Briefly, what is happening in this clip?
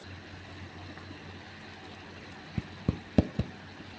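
Stir-fried pork and dried bottle gourd sizzling in a pan.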